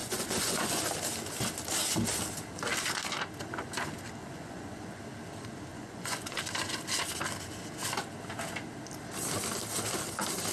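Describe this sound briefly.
A thin plastic protective bag crinkling and rustling as it is handled and pulled off a computer monitor, in several stretches of dense crackling separated by short pauses.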